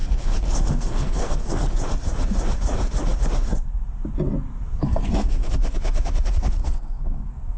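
Handling noise on a drone-mounted action camera: rapid scratching and rubbing as it is held against a jacket, in two long spells, over a steady deep rumble of wind on the microphone.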